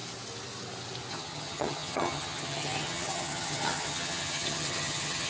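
Chicharrón, onion and chopped roasted chiles frying in a pan, sizzling as spoonfuls of molcajete salsa go in and are stirred, the sizzle growing slightly louder. Two sharp knocks of a spoon about two seconds in.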